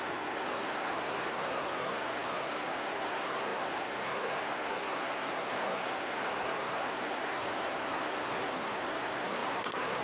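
Steady, even rushing noise, like running water or hiss, with two sharp clicks close together near the end.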